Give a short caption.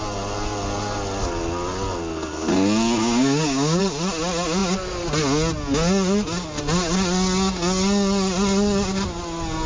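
2003 Yamaha YZ125's two-stroke single-cylinder engine under way on a dirt trail, its pitch climbing and dropping back again and again as the throttle is rolled on and off.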